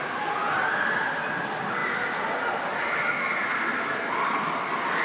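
Indoor water-park din: a steady rush of water and splashing with children's shouts and shrieks over it.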